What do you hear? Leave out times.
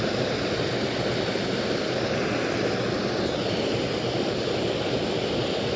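Small creek spilling over a low cascade of logs and debris: water rushing steadily.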